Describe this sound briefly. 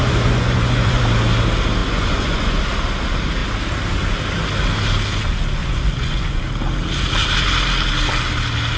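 Toyota Hilux's 2.8-litre four-cylinder turbodiesel engine running under load, its low note stepping up and down, as the pickup drives through floodwater and muddy ruts.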